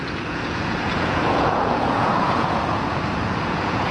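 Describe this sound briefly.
Fendt tractor engine running steadily under load as it pulls a six-furrow reversible plough through the soil.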